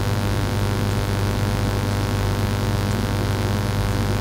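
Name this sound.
mains hum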